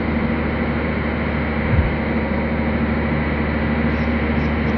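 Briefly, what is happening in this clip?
Steady mechanical hum with several pitched lines over a noisy haze, and faint scraping with a few light clicks from a small knife carving a plaster block.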